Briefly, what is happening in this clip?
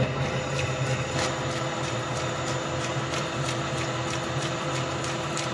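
Okuma lathe turning a steel shaft under a cutting tool.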